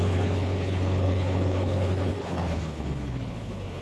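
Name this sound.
tractor engine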